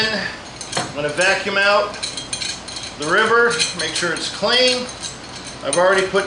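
A steel screw clamp being tightened by hand: its threaded screw squeaks in about five drawn-out strokes with a wavering pitch, along with light metallic clinks from the clamp.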